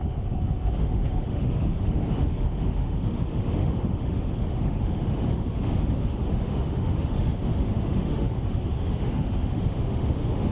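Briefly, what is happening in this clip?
Steady, loud wind rushing over the microphone of a camera mounted on a hang glider in flight: the airflow of gliding, buffeting the mic with a continuous low rumble.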